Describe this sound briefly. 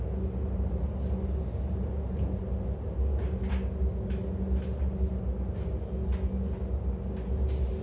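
Steady low rumble with a constant hum from a spray booth's ventilation fans, with scattered short clicks and knocks.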